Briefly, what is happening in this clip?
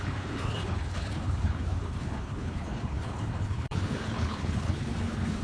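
Busy street traffic: motorbike and vehicle engines running as a steady low rumble with road noise.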